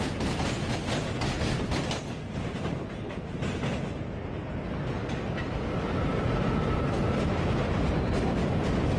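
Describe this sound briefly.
R188 subway train pulling out of an elevated station.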